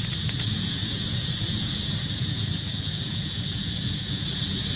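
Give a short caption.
Steady outdoor ambience: a constant high hiss over a low rumble, with no distinct calls or knocks.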